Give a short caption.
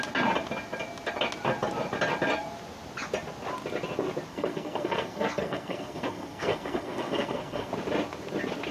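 Irregular taps, clicks and scraping from a thin rod being worked against a hard surface.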